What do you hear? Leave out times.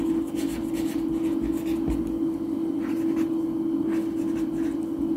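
Pen writing on paper on a clipboard: many short scratching strokes, over a steady low hum.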